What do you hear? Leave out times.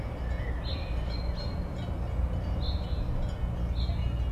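Wind chimes tinkling.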